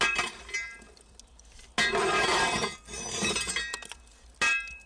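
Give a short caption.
A long-handled poker raking and scraping burning coals across the floor of a wood-fired brick oven, the embers and metal clinking. It comes in several bursts.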